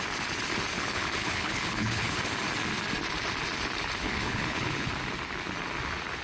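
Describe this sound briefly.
Heavy rain falling in a steady, dense hiss.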